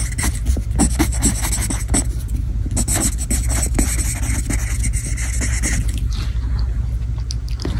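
A pen writing on lined notebook paper: soft, quick scratching strokes that die down about six seconds in.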